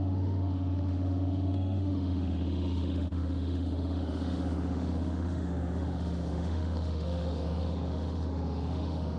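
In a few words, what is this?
outboard motor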